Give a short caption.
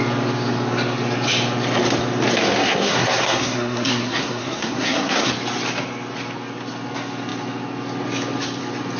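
Ragdoll kittens scrabbling and pouncing on an empty cardboard soda-can box on a tile floor, with scratchy rustles and knocks of the cardboard.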